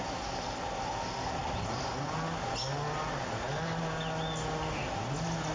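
Rural outdoor background with a few faint, short bird chirps and a low droning tone from about one and a half seconds in that holds level pitches and steps between them.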